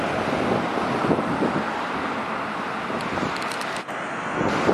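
Wind buffeting the microphone over the steady running noise of an approaching Keikyu 800 series electric train, with a brief drop in level about four seconds in.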